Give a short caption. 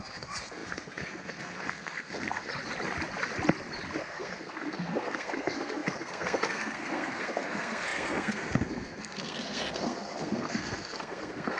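Fast, shallow river water rushing and splashing close to the microphone as an angler wades through it, with a few sharp knocks.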